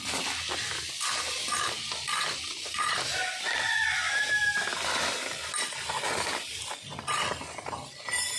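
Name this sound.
rooster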